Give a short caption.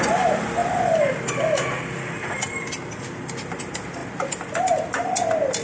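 A dove cooing.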